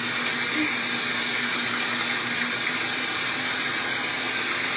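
Kitchen faucet running steadily into a stainless steel sink, the stream splashing over a wet puppy as hands rub its coat.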